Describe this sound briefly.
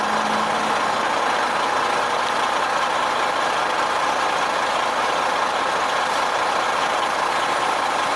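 Fire engine's diesel engine idling steadily: an even, unchanging engine hum.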